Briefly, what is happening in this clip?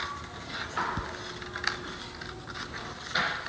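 Scissors cutting around a paper plate, faint snips and scraping as the plate is turned.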